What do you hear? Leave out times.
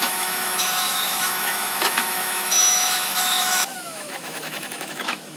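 Workshop power tools, among them a drill press, running in three separate bursts. The first starts with a rising whine.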